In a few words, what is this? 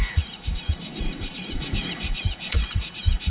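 thumping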